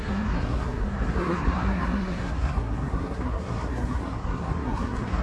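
Wind buffeting the microphone in a steady low rumble, with faint murmured voices now and then.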